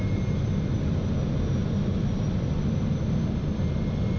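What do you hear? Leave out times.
A seaplane's engine and propeller droning steadily in flight. A faint high whine drifts slowly up and down in pitch.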